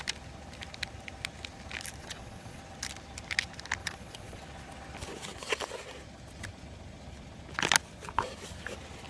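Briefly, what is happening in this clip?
Japanese raccoon dog (tanuki) eating wet food off asphalt: scattered soft clicks and smacks of chewing and licking, in small clusters, over a steady low hum.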